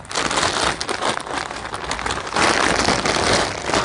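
Clear plastic packaging bag crinkling as a folded cotton suit piece is pulled out of it, loudest about two and a half seconds in.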